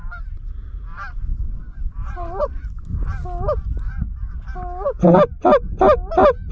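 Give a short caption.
Canada goose calls blown in fast runs of clucks and honks, four loud rounds of rapidly repeated notes that break from low to high. Fainter honking from a flock of Canada geese carries between the runs, over a low wind rumble.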